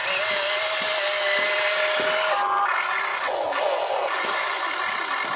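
Motor whine of a toy RC excavator, its electric motors and gearboxes whirring as the boom lifts a bucket of dirt and the cab swings. It starts about a third of a second in at a steady pitch, which shifts about halfway through as the movement changes.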